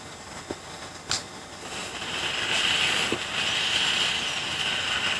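A long draw on a K200 e-cigarette mod: a steady airy hiss with a faint whistle as air is pulled through the atomizer for about four seconds, after a single click. A short sharp burst of noise ends it.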